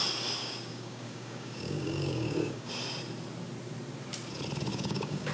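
A sleeping Dogue de Bordeaux snoring faintly, in slow, noisy breaths while it dreams.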